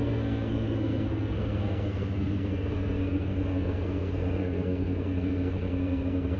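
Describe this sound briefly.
Motorcycle engine running at low speed in slow traffic, heard from the rider's seat.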